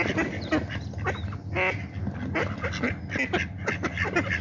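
Mallards, a hen and her ducklings, making a string of short calls, the loudest about three and a half seconds in.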